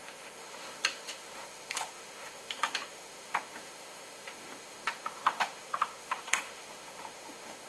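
Scattered small plastic clicks and ticks of banana-plug test leads being handled and pushed into a bench power supply's output terminals. The clicks come more closely together in the second half.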